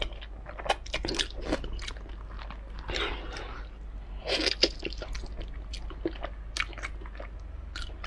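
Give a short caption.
Close-miked eating of saucy spicy noodles: wet chewing and mouth clicks throughout.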